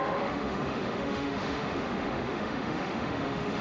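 Loud, steady factory machinery noise, with a high whine of several tones that fades out about half a second in.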